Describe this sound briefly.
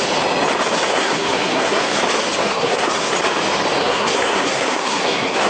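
Freight cars (boxcars, covered hoppers and tank cars) rolling past close by: the steady, loud noise of steel wheels running on the rails.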